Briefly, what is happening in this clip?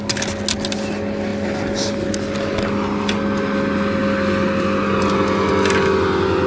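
Bass boat's outboard motor running at high speed, loud, with wind and water noise, its pitch creeping slightly upward.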